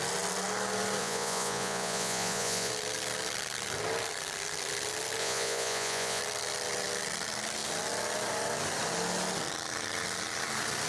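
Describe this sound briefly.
Several demolition derby pickup trucks' engines revving and running loud and continuously, their pitch rising and falling as the trucks drive and jockey on the dirt.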